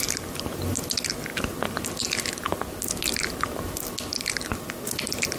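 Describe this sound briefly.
Close-miked ASMR mouth sounds.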